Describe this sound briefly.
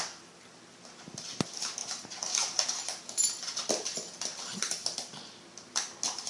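An American bulldog–shar pei mix and a baby pot-bellied pig at play.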